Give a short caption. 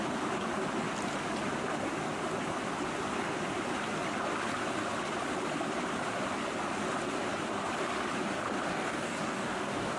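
Shallow rocky stream running steadily.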